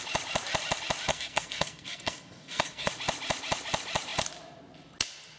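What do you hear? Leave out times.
Airsoft rifle firing on full auto: two long bursts of rapid, evenly spaced shots with a short break between them.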